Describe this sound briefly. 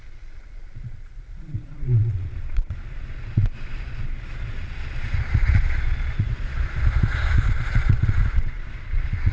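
Wind rumbling on a helmet-mounted action camera's microphone as the skier picks up speed downhill, with ski edges hissing and scraping on packed, groomed snow.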